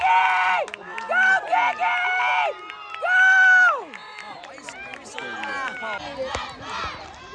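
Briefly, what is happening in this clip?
Football spectators shouting and cheering.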